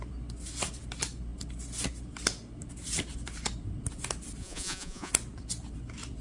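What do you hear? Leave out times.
Magic: The Gathering trading cards being handled and flipped through one at a time: faint, irregular snaps and slides of card stock over a low steady room hum.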